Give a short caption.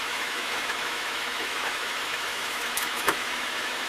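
Steady hiss of splashing, running water, with a few light clicks and knocks.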